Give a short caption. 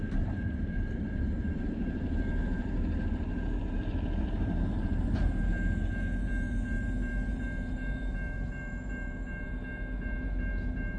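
Freight train wagons rolling past with a heavy low rumble and a steady high-pitched squeal from the running gear. There are a few single clicks from the wheels over the rail.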